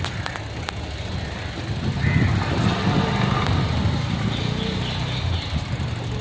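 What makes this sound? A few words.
vehicle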